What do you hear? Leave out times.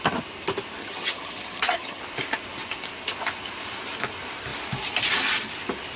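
Paper and craft supplies handled on a cutting mat: scattered light clicks and taps.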